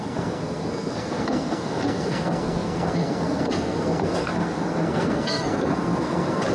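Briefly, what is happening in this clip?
Narrow-gauge train worked by a Hunslet 0-4-0 saddle tank steam locomotive approaching, with a steady rumble and an irregular run of sharp clicks from the wheels over the rail joints.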